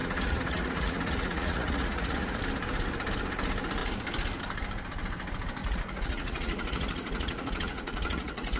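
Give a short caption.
Small electric gear motors of a cardboard model backhoe loader running, a steady whirring buzz with rapid, even gear ticking.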